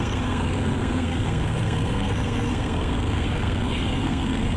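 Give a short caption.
Aston Martin Vanquish's V12 idling with a steady low rumble.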